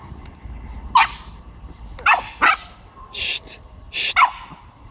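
Pomsky puppy (Pomeranian–husky mix) barking at ferrets: four short, sharp yaps, two of them in quick succession, with a few brief hissing bursts in between.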